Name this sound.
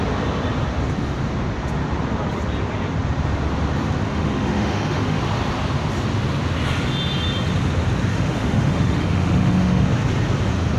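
traffic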